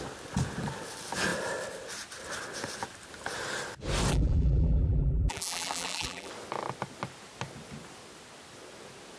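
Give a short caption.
Scattered clicks, taps and rustles of handheld gear, a flashlight and camera, being handled.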